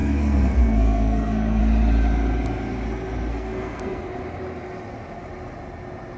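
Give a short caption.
City bus engine running as the bus drives past and away.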